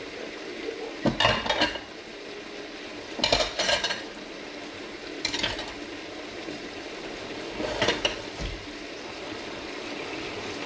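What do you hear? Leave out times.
Dishes and cutlery clattering as they are washed at a kitchen sink and set in a dish rack, a handful of sharp clinks and knocks scattered through, over a steady hiss.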